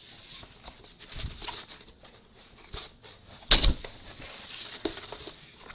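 Rustling and handling noise as a large diamond painting canvas is moved and turned over on a wooden table, with a single loud thump a little under three and a half seconds in and a softer one about a second in.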